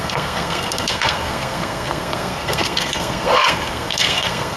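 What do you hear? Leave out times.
Scattered light clicks and taps of hands handling a resistance meter's test lead cable and plastic parts on a table.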